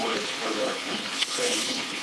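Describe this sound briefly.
Indistinct talking by people close by, over a faint steady hiss.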